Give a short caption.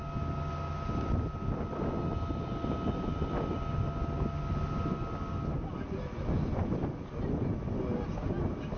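Tour boat under way at speed: a steady engine drone with wind buffeting the microphone and wake water rushing along the hull.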